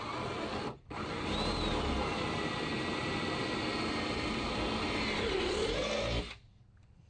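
Cordless drill boring a small hole through a carbon fiber trunk lid. It runs about a second, stops for a moment, then runs steadily for about five seconds, its pitch dipping briefly near the end before it stops.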